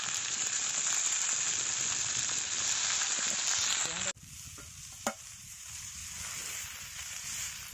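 Fish frying in oil on a flat iron tawa, sizzling loudly. About four seconds in, the sizzle drops suddenly to a quieter one, broken by a few clicks and scrapes of a metal slotted spoon on the pan.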